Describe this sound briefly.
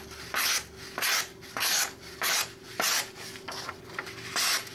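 Kasumi titanium-coated santoku knife slicing through sheets of paper.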